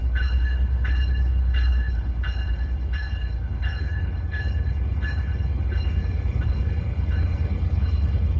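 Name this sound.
train bell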